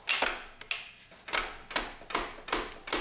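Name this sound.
ratchet wrench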